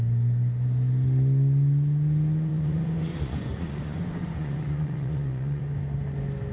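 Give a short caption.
BMW 335i's N54 twin-turbo inline-six heard from inside the cabin under way.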